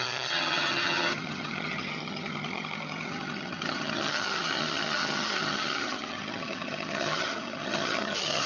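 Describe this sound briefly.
Gas chainsaw cutting into a block of wood, the engine revving up and down over and over.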